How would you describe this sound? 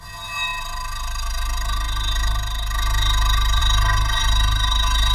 Sound effects > Other
Bowing metal newspaper holder with cello bow 5
atmospheric, bow, eerie, effect, fx, horror, metal, scary